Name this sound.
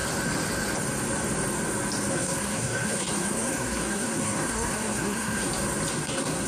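water tap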